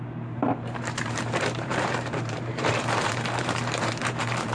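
A single knock about half a second in, then packaging crinkling and crackling continuously as products are handled and unwrapped.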